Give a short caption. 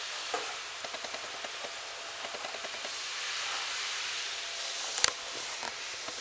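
Close rustling and handling noise, a steady hiss, with a few sharp clicks and knocks.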